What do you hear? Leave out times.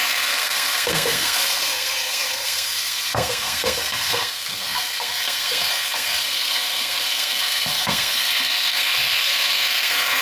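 Diced chicken sizzling in hot oil in a nonstick frying pan, stirred with a wooden spatula that knocks against the pan a few times. The chicken is early in frying, still pale and not yet browned.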